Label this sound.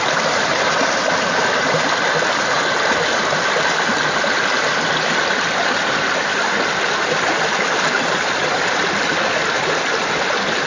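river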